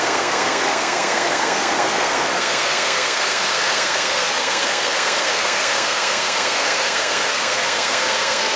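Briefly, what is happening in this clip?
Steady rush of water in a mountain gorge stream.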